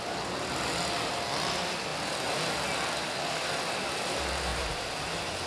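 Several chainsaw engines running together, loud and steady, with no let-up.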